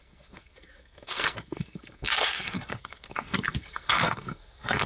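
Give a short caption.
Water splashing and sloshing around a wooden boat.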